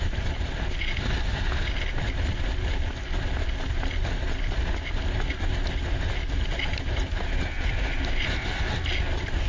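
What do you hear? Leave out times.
Wind buffeting the microphone of a camera on a moving sulky as a trotter pulls it at speed round the track: a continuous low rumble with a rushing hiss over it.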